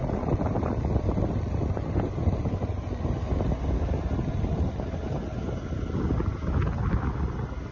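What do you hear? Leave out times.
Steady, loud wind rush buffeting the microphone, like that picked up on a moving motorcycle.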